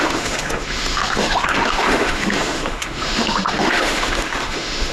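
Water splashing and gurgling in irregular small strokes as a stand-up paddleboard is paddled across calm creek water.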